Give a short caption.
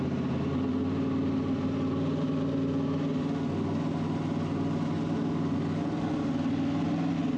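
Freshly installed 388-cubic-inch LS V8 running shortly after its first start. It idles.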